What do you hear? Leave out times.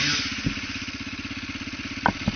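Small single-cylinder four-stroke trail dirt bike running at low speed over rough ground, with frequent sharp clicks and knocks.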